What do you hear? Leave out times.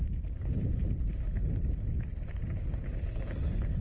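Mountain-bike knobby tyres rolling over loose gravel, a steady crunching rumble full of small ticks, with wind buffeting the microphone.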